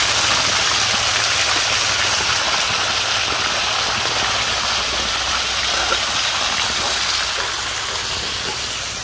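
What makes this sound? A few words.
waterfall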